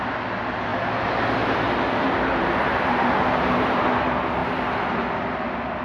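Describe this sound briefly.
Highway traffic passing below: a steady rush of tyre and engine noise, with the low drone of an approaching semi-trailer truck.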